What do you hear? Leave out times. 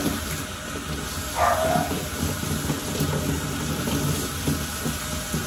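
Water spraying steadily from a hand-held grooming-tub nozzle turned low, a soft narrow spray running down over a French Bulldog's face and splashing into the tub.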